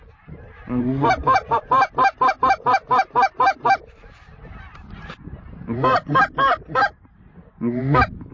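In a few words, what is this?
goose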